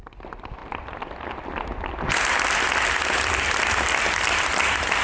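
Theatre audience applauding: scattered claps build into dense applause that turns suddenly louder about two seconds in and stays full.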